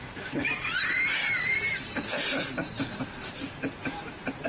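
A man chuckling, over short scrapes and knocks from hand tool work on wood, with a brief high rising-and-falling squeak about a second in.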